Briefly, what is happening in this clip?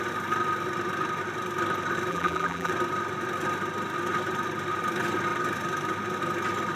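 Motor-driven potter's wheel running with a steady hum and constant pitch.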